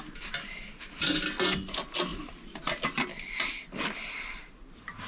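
A series of irregular clicks and knocks, like small hard objects being handled, with the sharpest knock just under one and a half seconds in.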